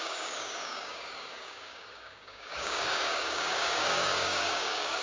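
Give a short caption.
Corded electric reciprocating saw running unloaded.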